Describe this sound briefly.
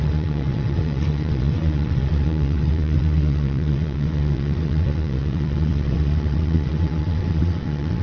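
Steady low hum of an airliner heard from inside a Boeing 787-10 cabin, with a faint high steady tone above it.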